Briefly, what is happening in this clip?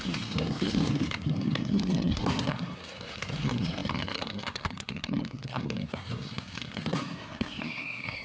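Fireworks display: a dense run of bangs and crackling pops.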